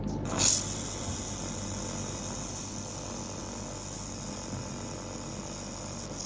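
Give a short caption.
A 2000 W handheld laser welder with wire feeder welding 4 mm mild steel.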